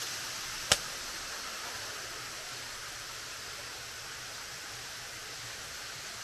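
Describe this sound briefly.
Steady outdoor background hiss in a wooded setting.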